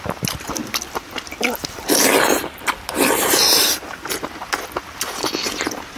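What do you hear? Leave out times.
Close-up eating sounds.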